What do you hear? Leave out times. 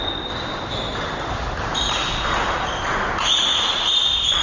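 Table tennis rallies: the ball clicking back and forth off the bats and the table, each hit with a short high ring.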